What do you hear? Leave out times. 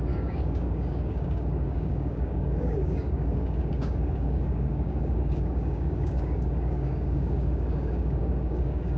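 Steady low rumble of an ET122 diesel railcar running at speed, heard from inside the car, with a few faint clicks.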